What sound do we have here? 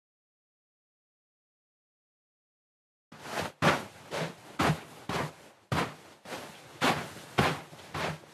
FX Footsteps Sand or Snow 01
foot, footstep, shoe, step, walk